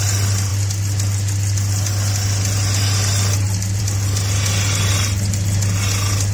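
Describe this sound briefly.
Wood lathe running with a steady low motor hum while a turning gouge cuts the spinning wooden blank.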